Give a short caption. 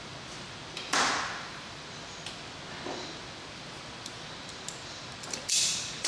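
Wire stripper working on a thin stranded wire.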